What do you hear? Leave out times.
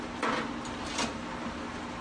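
Scattered metal clunks and knocks, about five.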